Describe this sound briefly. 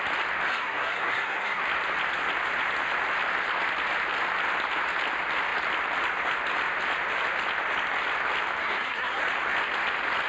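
Large audience giving sustained applause, dense and steady with no pauses.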